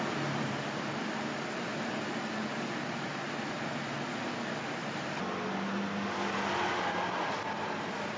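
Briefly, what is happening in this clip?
Steady background noise around an electric waffle iron at a food stall.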